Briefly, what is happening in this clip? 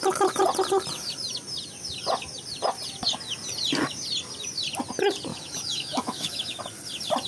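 Mother hen clucking while her chicks peep around her as they peck at food.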